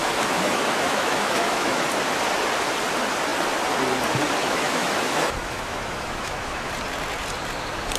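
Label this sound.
river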